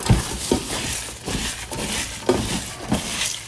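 Gloved hand mixing and squeezing chopped onions and fresh coriander with ground spices in a stainless steel tray: soft, irregular wet squelching and rustling, with a few sharper taps.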